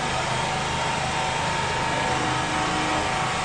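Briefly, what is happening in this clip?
A steady mechanical hum with several constant tones in it, unchanging throughout.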